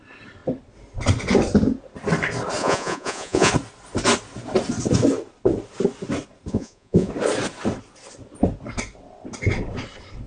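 Irregular rustling and scraping as sealed cardboard trading-card boxes are handled and slid about on a table, in short uneven bursts.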